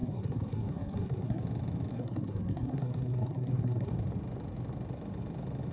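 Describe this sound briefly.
Car engine and road noise heard from inside the cabin: a steady low rumble with no distinct events.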